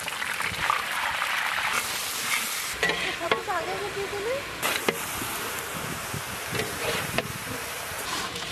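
Hot oil sizzling steadily as shredded potatoes deep-fry in a large wok, with occasional sharp clicks and scrapes of a metal slotted spoon stirring against the pan.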